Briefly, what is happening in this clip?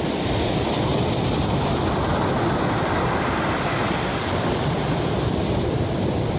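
Small surf waves breaking on the beach and washing up the sand.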